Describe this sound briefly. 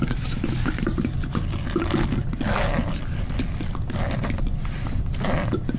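Close-miked ASMR scratching: dense, irregular crunchy scratches and taps from fingers working right at the microphone, mixed with soft, unintelligible whispering.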